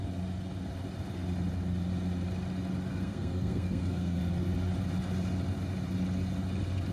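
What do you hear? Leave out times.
Kubota DC-70 rice combine harvester running as it cuts rice: a steady diesel engine drone under a broad mechanical rattle.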